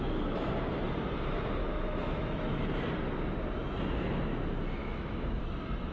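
New York City subway train running through the station with a steady rumble and rattle, easing off slightly near the end.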